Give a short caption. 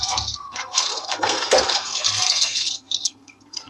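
Dry noodles sliding off a plate into a wok of boiling water.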